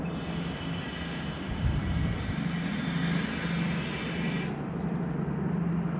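Sylt Shuttle car-carrier flat wagons rolling past on curved track with a high hissing, squealing wheel noise that stops abruptly about four and a half seconds in as the last wagon clears. A steady low engine hum runs underneath.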